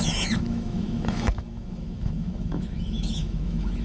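Miniature dachshund giving high-pitched, wavering whines in two short bouts, excited during play with a ball. A sharp knock about one and a half seconds in is the loudest sound.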